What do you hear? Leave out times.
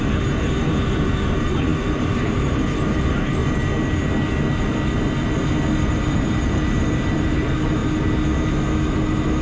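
Bell UH-1 Huey helicopter's Lycoming T53 turbine engine running just after start-up, heard loud from inside the cockpit: a steady turbine whine over a dense rumble.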